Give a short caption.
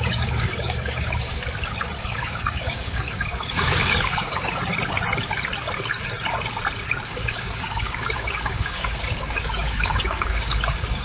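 Brook water trickling steadily.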